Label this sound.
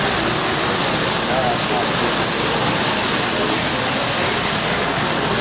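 model train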